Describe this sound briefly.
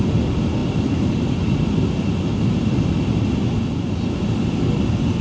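Steady low rumble inside the cabin of an Airbus A380 as it taxis, with a thin, steady high whine over it.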